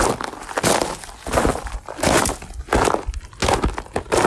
Sound effects > Human sounds and actions
Footsteps Gravel Stones - Walk
I walk on the pebbles in the mountains. There is only one rhythm: walking. * No background noise. * No reverb nor echo. * Clean sound, close range. Recorded with Iphone or Thomann micro t.bone SC 420.
beach, camping, climbing, crunch, feet, foot, footstep, footsteps, gravel, gravels, hike, hiking, lake, mountain, mountaineering, mountains, outdoors, pebbles, sand, step, steps, stone, tent, trail, walk, walking